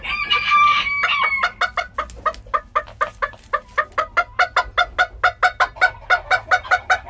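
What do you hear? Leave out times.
Bantam chickens calling.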